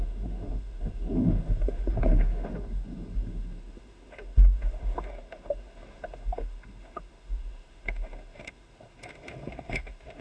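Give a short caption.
Underwater sound picked up by a camera housing mounted on a speargun: a heavy low rumble of water moving past the housing, with many sharp clicks and knocks.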